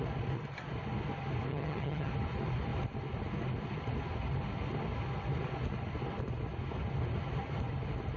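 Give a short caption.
Steady wind rush and road noise on the microphone of a camera mounted on a road bike riding at speed.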